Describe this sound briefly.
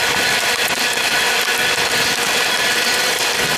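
Loaded coal hopper wagons rolling past: a steady hiss of steel wheels on rail, with several held squealing tones and scattered light ticks.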